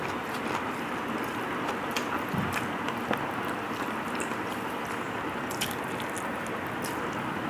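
A person eating rice by hand: chewing, with the wet squish of fingers mixing rice and mashed leaf paste on a steel plate, heard as scattered small clicks over a steady background hiss.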